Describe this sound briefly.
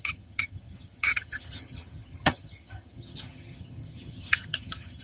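Irregular light clicks and taps of a metal spoon and glass bowl being handled as chili sauce is poured and spooned over sliced beef on a plastic tray.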